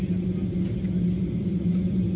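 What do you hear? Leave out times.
Boeing 777-200ER cabin noise heard from a window seat: a steady low drone with a strong hum from the engines at idle as the airliner taxis slowly onto its stand.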